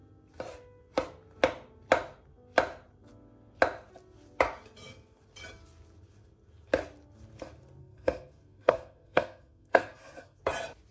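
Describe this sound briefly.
Chef's knife slicing mushrooms on a bamboo cutting board, each cut ending in a sharp tap of the blade on the wood.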